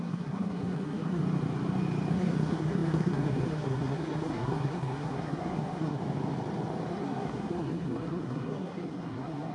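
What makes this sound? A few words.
road traffic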